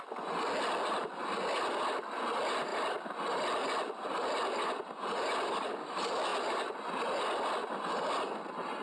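Loud steady rushing noise of a double-deck commuter train in motion, heard from right beside its carriages, with a soft regular thud about once a second.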